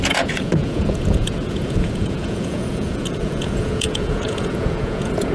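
Small metal ignition parts clicking and clinking as the Pertronix Ignitor module and its hardware are handled in an open distributor: a short cluster of clicks about half a second in, then single clicks near four seconds and near the end, over a low steady rumble.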